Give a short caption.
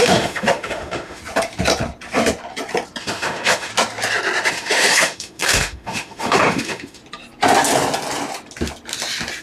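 Cardboard trading-card blaster box being ripped open and its foil packs pulled out and handled: a busy run of sharp rips, taps and crinkling, with a few loud snaps.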